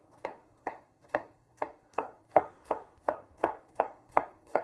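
Chef's knife finely chopping tomatoes on a wooden cutting board: a steady run of knocks of the blade on the wood, about two to three a second, getting slightly quicker.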